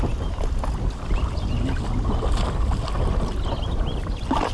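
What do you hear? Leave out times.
Wind buffeting the microphone over water, with a few splashes and knocks as a hooked bass is fought at the surface and brought to the landing net.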